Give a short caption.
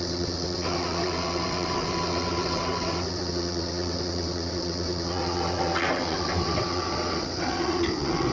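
Heavy engine of a borewell drilling rig running steadily at a constant speed, with a few light clicks and taps over it.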